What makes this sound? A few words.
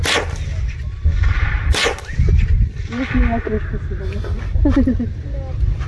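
gunshot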